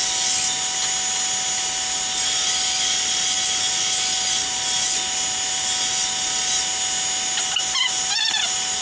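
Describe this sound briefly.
Belt grinder running with a steady whine.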